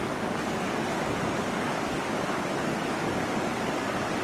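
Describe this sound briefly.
Shallow stream babbling over rocks: a steady, even rush of running water.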